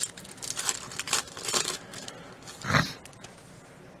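Foil wrapper of a 2019 Panini Phoenix football hobby pack being torn open and crinkled by hand: a run of faint crackles, thickest in the first two seconds.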